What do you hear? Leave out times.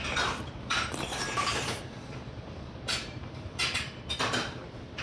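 Close-up eating sounds: a wooden spoon scraping and clinking against a stainless steel bowl of rice, with chewing between the spoonfuls.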